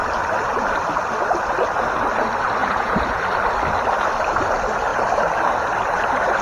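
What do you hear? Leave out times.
Shallow creek water running steadily over a stony riffle, a constant even rush.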